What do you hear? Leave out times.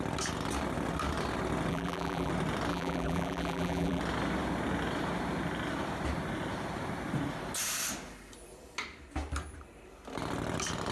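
PrepStar automatic weft-removal machine running through its thread-removal cycle on a forming fabric.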